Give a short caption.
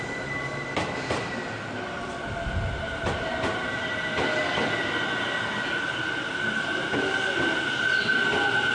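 Tobu 50000-series electric train running on the rails.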